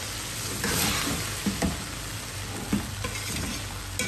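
Boiled rice sizzling in hot cumin-tempered oil in an aluminium pot while a metal spatula gently turns it, scraping the rice and the pot, with a sharp metal click about four seconds in.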